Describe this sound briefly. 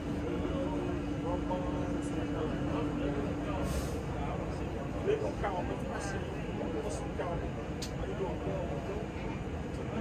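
Steady rumble of a Budd R32 subway car heard from inside the car.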